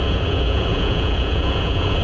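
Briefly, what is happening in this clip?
Wind rushing over the camera microphone mixed with the KTM 500 EXC-F's single-cylinder four-stroke engine running at road speed, a steady loud noise with no gaps.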